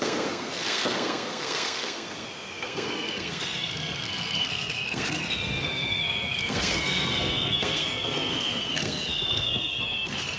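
Aerial fireworks bursting, with sharp bangs coming roughly once a second. From about two and a half seconds in, several high whistles overlap the bangs, each falling slowly in pitch.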